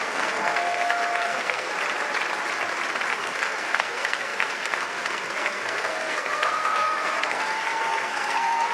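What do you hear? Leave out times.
Large audience giving a long, dense standing ovation in a big chamber: steady applause with scattered voices calling out over it.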